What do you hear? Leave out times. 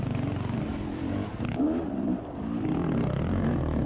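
Dirt bike engine running and being revved on a trail, its pitch rising and falling with the throttle.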